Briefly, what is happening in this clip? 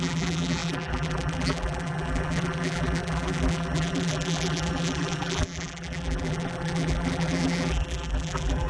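Steady traffic noise of scooters, motorbikes and cars on a busy city street.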